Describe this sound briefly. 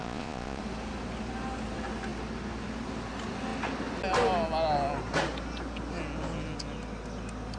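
Hydraulic excavator's diesel engine running steadily close by.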